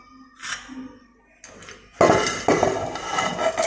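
Roasted peanuts clattering into a stainless steel mixer-grinder jar as they are tipped in from a pan. The rattling starts about two seconds in after a near-quiet start and goes on as a busy run of small clicks and knocks.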